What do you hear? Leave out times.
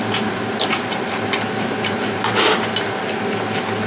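A person chewing food close to the microphone.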